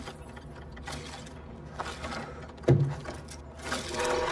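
Clockwork-style mechanism of a fairground clown automaton clicking and ratcheting, with a heavier knock about three seconds in and a steady tone starting near the end.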